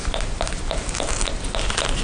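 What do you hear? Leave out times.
Fingers handling an ice-cream squishy close to the microphone.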